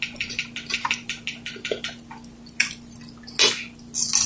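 Wet mouth sounds of eating: a few sharp lip smacks and clicks, the loudest about three and a half seconds in, over a faint steady hum.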